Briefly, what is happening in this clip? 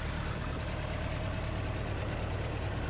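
1943 Fordson Model N's 4.4-litre four-cylinder petrol/TVO engine running with a steady low beat.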